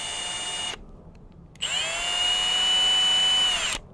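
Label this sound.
cordless drill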